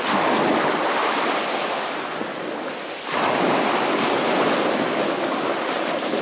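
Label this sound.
sea waves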